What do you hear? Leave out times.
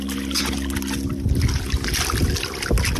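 A pike splashing and sloshing in an ice-fishing hole while its line is handled.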